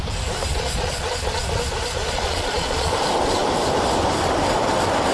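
Steady wind and surf noise on the beach, growing a little louder about halfway through. A faint quick ticking runs through it, in keeping with a conventional fishing reel being cranked.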